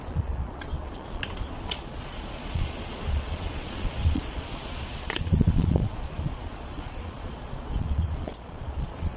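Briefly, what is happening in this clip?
Slabs of dry tree bark being handled and laid down on a bed of dry leaves: scattered scrapes, rustles and light knocks.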